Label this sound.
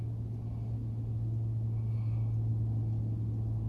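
hum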